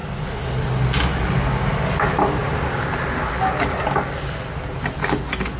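Scattered small clicks and knocks of a screwdriver and the plastic housing of a Skil electric drill as the housing is unscrewed and pulled apart, over a steady rumble of passing road traffic.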